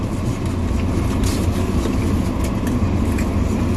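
Steady low rumble of a car engine idling, heard inside the cabin, with a few faint rustles and clicks.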